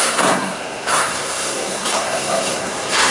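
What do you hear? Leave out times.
Restaurant kitchen clatter of bowls and utensils.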